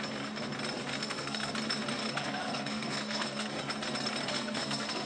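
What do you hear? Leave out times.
Wooden roller coaster train climbing the chain lift hill: the lift chain and anti-rollback dogs make a rapid, steady clatter over a steady hum.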